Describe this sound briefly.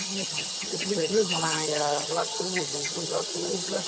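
Steady, high-pitched chorus of insects droning in the forest canopy without a break.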